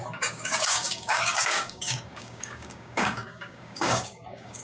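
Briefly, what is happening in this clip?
Trading-card packs being opened and cards handled: irregular crinkles, clicks and rustles of pack wrappers and cards.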